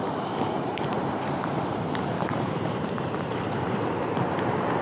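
Sea water washing and churning in the surf, with wind buffeting the microphone and a few faint ticks.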